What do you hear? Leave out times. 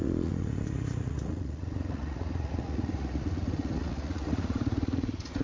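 Motorcycle engine through an aftermarket carbon slip-on exhaust while riding, revs rising and falling as the bike speeds up and slows.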